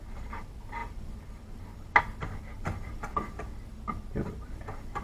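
Chef's knife chopping nori on a cutting board: light, irregular knocks of the blade on the board, roughly one every half second to a second.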